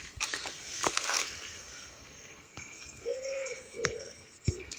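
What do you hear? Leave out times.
A pigeon cooing.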